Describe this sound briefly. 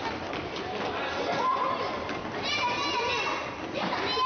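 Young children shouting and calling out during an indoor soccer game in a gymnasium.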